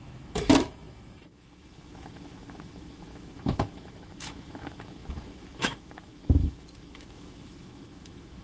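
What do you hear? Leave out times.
Quick sharp clicks of kitchen scissors snipping a green chili into pieces.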